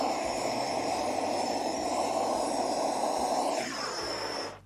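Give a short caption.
Handheld propane torch burning with a steady rush.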